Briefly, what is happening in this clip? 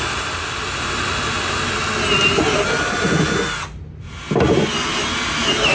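Cordless drill boring holes through a 1/4-inch aluminum plate, running in four long bursts with brief stops between them. Between and within the runs there are a few knocks and squeals as the bit bites into the metal.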